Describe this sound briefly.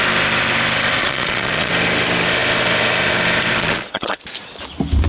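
Mahindra compact tractor's engine running steadily at idle.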